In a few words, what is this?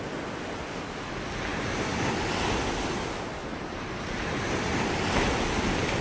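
ocean waves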